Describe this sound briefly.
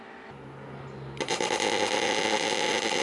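MIG welding on steel truss tubing.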